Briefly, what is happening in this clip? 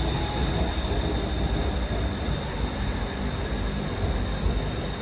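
BTS Skytrain electric multiple-unit train pulling in alongside an elevated platform.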